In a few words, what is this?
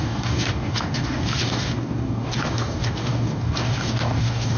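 horse splashing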